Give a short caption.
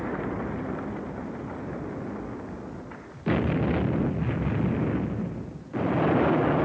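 Demolition of high-rise apartment blocks with explosive charges.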